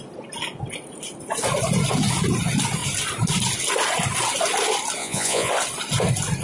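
Small waves sloshing and lapping against a steel ship hull in uneven surges, starting after a quieter second or so.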